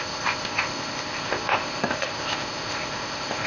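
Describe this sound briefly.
A rod stirring and prodding the glowing charge in a ceramic crucible.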